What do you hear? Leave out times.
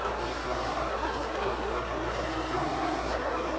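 Kossel delta 3D printer running a motion test, its stepper motors driving the carriages and effector around, over a steady whir with a constant high whine.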